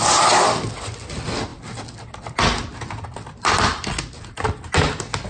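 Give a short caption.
Bottom case of a Lenovo IdeaPad Flex 5 laptop being pried off with a plastic pry tool: sharp plastic clicks and snaps, irregularly spaced, as the retaining clips release around the edge.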